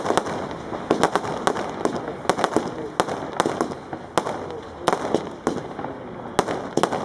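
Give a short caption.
Weco 'Magma Star' firework cake (a multi-shot consumer battery) firing shot after shot.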